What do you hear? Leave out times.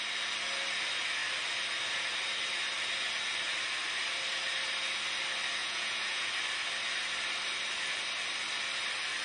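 Pneumatic air motor driving a split-frame clamshell pipe cutter as its tool bit cuts into a steel pipe.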